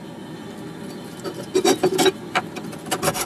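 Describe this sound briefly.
A steel tool prying and scraping at the riveted wooden handle of a rusty cleaver: irregular clicks and knocks of metal on metal and wood.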